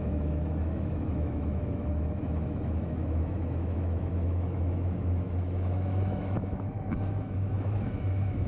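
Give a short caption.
Snowmobile engine running steadily under way, heard from on the machine.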